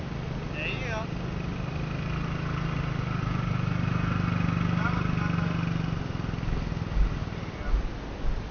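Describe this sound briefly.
Motorbike engine running steadily at low revs.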